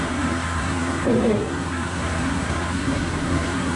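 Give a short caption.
Diesel engines of heavy equipment running steadily during loading.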